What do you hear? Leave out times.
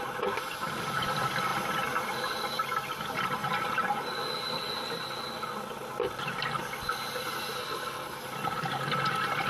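Underwater scuba breathing.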